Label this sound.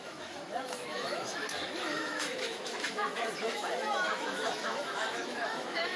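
crowd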